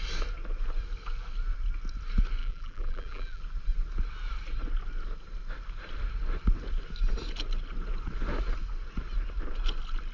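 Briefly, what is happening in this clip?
Stand-up paddle strokes through calm sea water.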